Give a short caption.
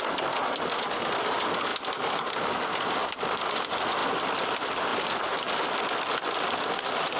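Heavy rain pelting a car's windshield and roof, heard from inside the car: a steady dense hiss full of sharp drop impacts.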